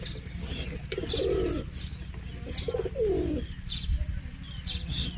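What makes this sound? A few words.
dove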